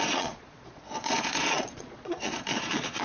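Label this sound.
drawknife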